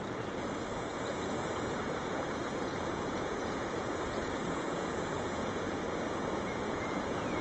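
Shallow river flowing over stones: a steady, even rushing of water.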